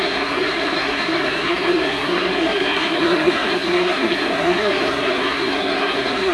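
LeBlond engine lathe running steadily with its chuck spinning: an even mechanical hum with a strong steady tone.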